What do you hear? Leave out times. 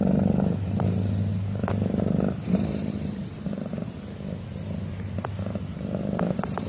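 Domestic cat purring softly and steadily, the purr swelling and fading in slow waves: a contented cat. A few sharp clicks cut through it.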